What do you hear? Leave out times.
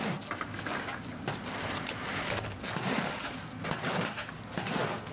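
Crisp breadcrumb crust of deep-fried croquette toast crunching and crackling as a large knife cuts through it, in many sharp crunches over steady background noise.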